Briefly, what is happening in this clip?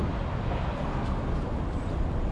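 Busy city street ambience: steady traffic noise with a deep low rumble.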